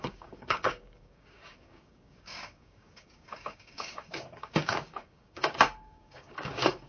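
Parts and tools being handled and set down on a workbench during disassembly of an RC truck: a scattered run of clicks and knocks. The loudest are three sharp knocks about four and a half, five and a half and six and a half seconds in, the middle one followed by a brief ringing.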